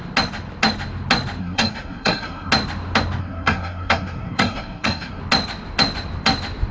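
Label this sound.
hammering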